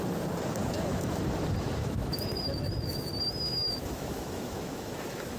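River water rushing and splashing over rocks, a steady hiss that eases slightly about two-thirds of the way through. About two seconds in, a thin, high, wavering whistle, typical of a bird call, lasts for about a second and a half.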